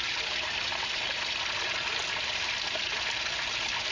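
Water pouring steadily into an aquaponics fish tank, an even, unbroken splashing trickle.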